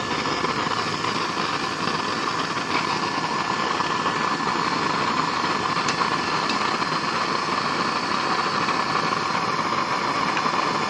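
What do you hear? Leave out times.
Used-oil stove burner running with a steady rushing noise of the flame and its air feed, with a faint steady whine.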